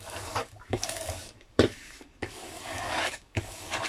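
Hands rubbing and sliding over the clear plastic cover film of a diamond painting canvas, pushing trapped air out from under it. An irregular rustling rub, with one sharp click about halfway through.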